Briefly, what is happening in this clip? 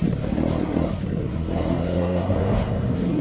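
Dirt bike engine heard from the rider's helmet, revving up and falling back over and over as it is ridden hard and shifted along a dirt trail.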